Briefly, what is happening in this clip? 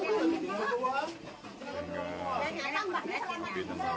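Several people talking at once, their voices overlapping.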